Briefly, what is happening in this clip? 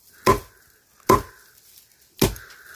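A curved steel blade chopping into a bundle of dried thatch grass.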